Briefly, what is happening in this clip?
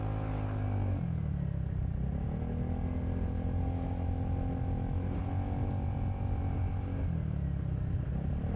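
Gilera Runner VXR 200 scooter's single-cylinder four-stroke engine running under the rider in traffic.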